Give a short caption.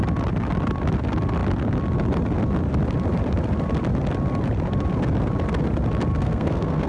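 Heavy wind buffeting on a microphone held out of a moving fire truck's cab window, over the truck's engine and tyre rumble at highway speed. A faint, regularly repeating high beep sounds underneath.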